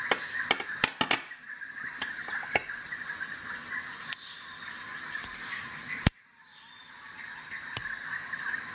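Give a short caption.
A steady, high-pitched chorus of insects with a few short falling bird chirps, broken by a handful of sharp clicks.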